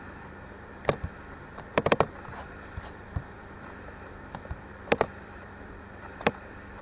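Computer mouse clicking: scattered sharp clicks, with a quick run of clicks about two seconds in and a double-click about five seconds in. A steady low electrical hum runs underneath.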